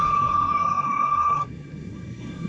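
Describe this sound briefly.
Race car engines at full throttle. One engine holds a steady high note.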